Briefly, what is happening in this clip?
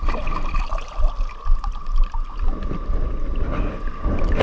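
Shallow sea water sloshing and splashing close to the microphone around a wading angler's hands and arm as he handles a small fish he has caught, with a steady faint tone underneath.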